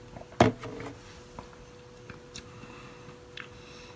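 A drinking glass of juice being picked up and drunk from: one sharp click about half a second in, then a few faint clicks.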